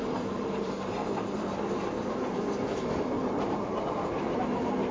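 Steam locomotive No. 207 turning slowly on a railway turntable: a steady mechanical hum with a few light clicks.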